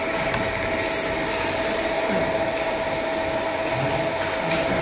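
Steady fan and motor hum of a fiber laser marking machine idling while its red guide light runs, with a constant mid-pitched whine.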